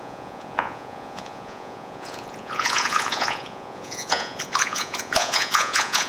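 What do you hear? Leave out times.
Eggs being cracked on the rim of a ceramic bowl: scattered sharp taps and shell cracks, a few at a time.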